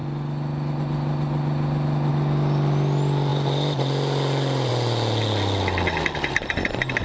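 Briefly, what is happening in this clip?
A hot farm pulling tractor's diesel engine is held at high revs, belching black smoke and growing louder.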